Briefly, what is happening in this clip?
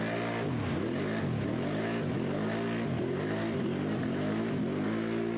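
Lifted mud ATV's engine revving hard over and over.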